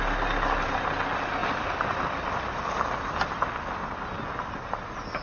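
A motorhome towing a small trailer pulling away over gravel, its engine and tyres fading steadily as it drives off, with a few faint crunches from the gravel.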